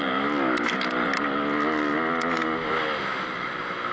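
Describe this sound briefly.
Honda CRF 250 four-stroke single-cylinder motocross engine under race throttle, its pitch rising and falling again and again as the rider accelerates and shuts off, with a few short clicks in between.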